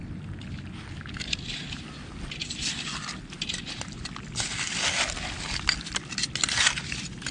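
A hand digging through a beach bed of mussel and oyster shells and gravel for clams, the shells crunching and clattering in irregular bursts that grow busier about halfway through.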